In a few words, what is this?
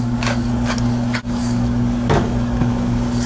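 pepper grinder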